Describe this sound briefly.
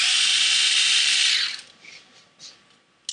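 Electric screwdriver with a T8 Torx bit backing out the iMac's bottom screws, running in short bursts with pauses between.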